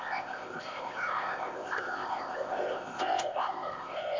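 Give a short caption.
Overlapping shouts and calls from several voices across a football pitch, many short rising-and-falling cries at once.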